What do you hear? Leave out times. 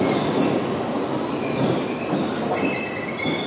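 London Underground Piccadilly line tube train (1973 Tube Stock) pulling into the platform: the rumble of wheels on the rails.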